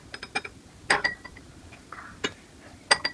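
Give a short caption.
Metal spoon clinking against a small glass bowl while stirring egg-dye tablets into vinegar to dissolve them.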